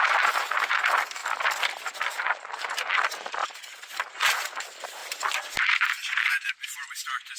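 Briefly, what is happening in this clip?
Propane tanks being disconnected and lifted off a travel trailer's tongue: repeated metal clinks, jingles and scrapes from the tank valves, regulator fittings and hold-down, over a low rumble.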